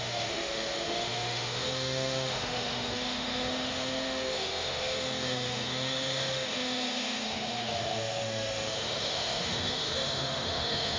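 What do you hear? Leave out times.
Handheld gas cut-off saw cutting dry through a concrete driveway slab, running continuously with its engine pitch wavering up and down as the blade bites and eases.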